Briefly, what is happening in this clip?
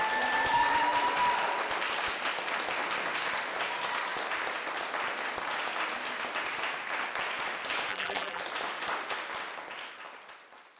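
Small audience applauding and cheering.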